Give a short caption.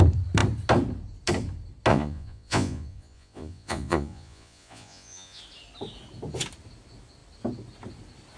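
Wood being chopped with a blade.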